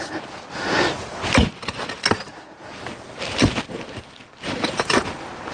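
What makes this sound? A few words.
knocks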